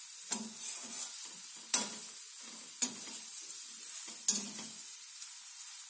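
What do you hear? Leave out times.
Idli pieces being stir-fried in a metal kadhai.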